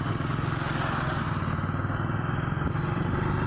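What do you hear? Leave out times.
Motorcycle engine running steadily while riding on the open road, with a rushing hiss over the engine hum.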